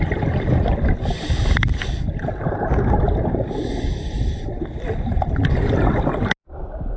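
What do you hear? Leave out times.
Audio from a camera held underwater: a dense, muffled rumble and gurgle of water against the housing.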